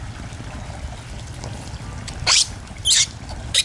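A person kissing a baby monkey: four short, sharp kissing smacks in the second half, the last two close together.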